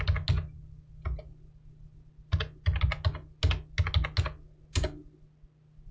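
Computer keyboard keys being typed in several short bursts of keystrokes with pauses between, over a faint steady low hum.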